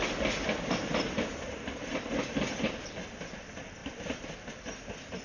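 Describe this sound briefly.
Tobu Tojo Line electric commuter train running past close by, its wheels clacking over rail joints and points.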